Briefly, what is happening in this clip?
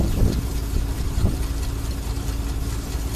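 Rice combine harvester's engine and unloading auger running steadily while unloading paddy into a lorry, with a steady hum over a low rumble.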